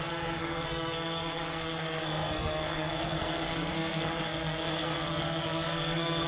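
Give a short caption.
DJI Phantom 3 Standard quadcopter hovering on Master Airscrew propellers: the four rotors give a steady whine of many stacked tones over a strong low hum and a high hiss.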